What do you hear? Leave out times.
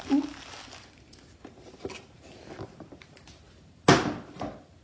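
Cardboard kit box being opened by hand and its contents slid out: scattered scrapes and taps of cardboard, with crinkling of plastic wrapping.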